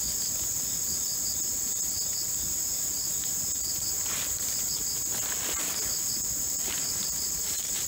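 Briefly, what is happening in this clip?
Insects chirring steadily at a high pitch.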